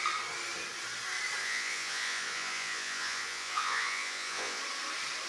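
Several 1/28-scale electric RC cars racing: a steady high hiss and whine of small electric motors and gears, with whines that rise and fall in pitch as the cars speed up and slow down.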